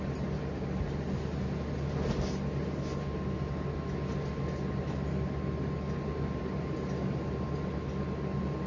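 A steady low hum with a thin, steady high whine over it, starting abruptly just before, with a few light rustles and ticks of silk saree fabric being unfolded and handled.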